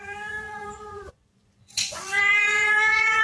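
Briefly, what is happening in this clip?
Domestic cat meowing in long, drawn-out calls held at an even pitch.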